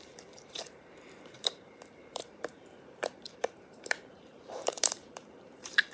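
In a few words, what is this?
slime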